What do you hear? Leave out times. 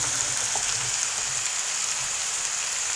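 Chopped red onions frying in mustard oil in a pan: a steady, even sizzle.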